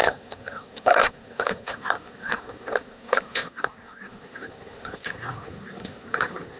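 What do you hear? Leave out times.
Close-up crunching and chewing of a crumbly white bar.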